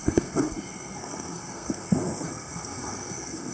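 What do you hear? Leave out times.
Underwater sound picked up by a diving camera: an irregular, crackly wash of water noise.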